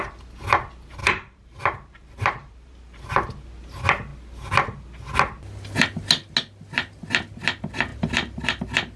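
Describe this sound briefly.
Kitchen knife slicing a bar of yellow pickled radish (danmuji) on a wooden cutting board.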